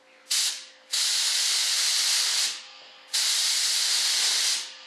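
Air spray gun hissing in three bursts as it sprays a thin coat of Partall Film #10 (PVA) mold release: a short one about half a second in, then two of about a second and a half each.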